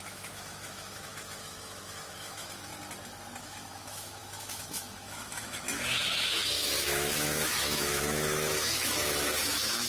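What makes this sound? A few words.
brush cutter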